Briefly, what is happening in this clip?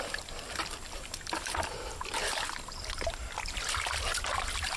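Hands scooping and sloshing through shallow muddy water and soft mud, making irregular wet splashes and squelches.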